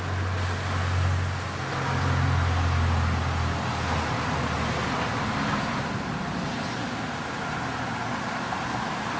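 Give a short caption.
Steady roar of urban road traffic.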